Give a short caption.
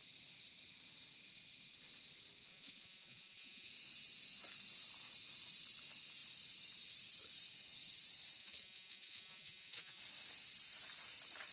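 A dense insect chorus making a high, steady drone that does not let up, with a few faint ticks scattered through it.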